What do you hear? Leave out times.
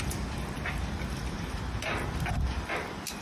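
Metal tongs clicking and scraping against a skillet as strips of steak and green beans are tossed, in short irregular clicks.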